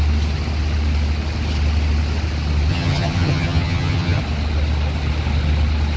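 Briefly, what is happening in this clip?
Steady low rumble of road traffic mixed with wind buffeting the phone's microphone, easing slightly at times.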